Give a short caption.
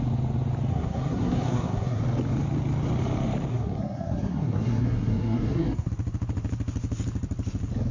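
Suzuki Vinson ATV's single-cylinder four-stroke engine running as the quad is ridden over rough ground, heard close from the rider's seat, with rattle from the bumps.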